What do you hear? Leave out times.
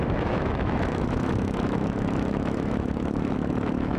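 Wind buffeting the microphone of a camera mounted on the outside of a moving car, over loud road and engine noise.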